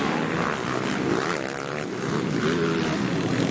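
Several pit bike engines revving, overlapping, their pitch rising and falling as the riders open and close the throttle over the jumps.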